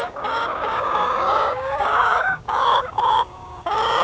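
A flock of backyard laying hens clucking and chattering, with brief lulls a little past the middle and shortly before the end.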